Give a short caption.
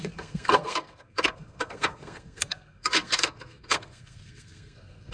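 Metal clinks and clicks of a wrench working loose the fittings on a fuel pressure regulator under a car's hood, in irregular bursts.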